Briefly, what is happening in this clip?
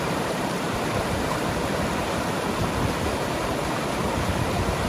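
A shallow river rushing fast over rapids, its white water making a steady, even rushing sound.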